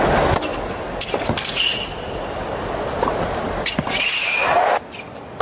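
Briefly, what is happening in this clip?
Tennis rally on a hard court.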